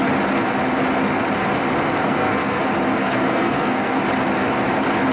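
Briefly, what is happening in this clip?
Vertical milling machine taking a steady cut in a steel block with an end mill, the spindle running under load with a constant hum.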